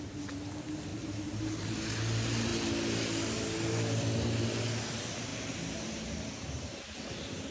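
A car passing by on a wet street: its engine hum and the hiss of tyres on the wet road swell for a few seconds, then fade away.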